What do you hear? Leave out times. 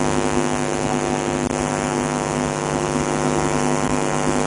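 Steady electrical mains hum with many evenly spaced overtones, unchanging throughout.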